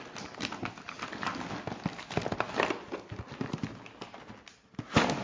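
Black plastic mailer bag crinkling and rustling as a cardboard box is slid out of it, with one sharp knock about five seconds in.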